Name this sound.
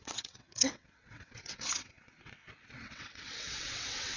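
rustling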